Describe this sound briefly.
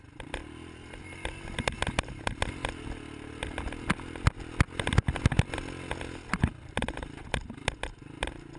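ATV engine running under the rider, heard from a camera mounted on the machine.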